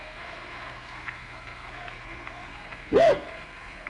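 Congregation applauding steadily, then a man's short loud shout about three seconds in.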